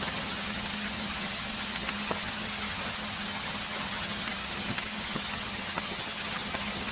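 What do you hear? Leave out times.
Steady hiss with a constant low hum and a few faint scattered clicks: the background noise of an old film soundtrack, with no other sound standing out.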